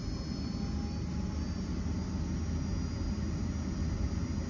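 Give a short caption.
Boeing 757-200's Rolls-Royce RB211-535E4B turbofan engines heard from inside the cabin, running with a steady deep rumble.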